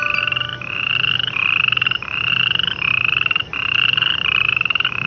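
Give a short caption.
A frog calling.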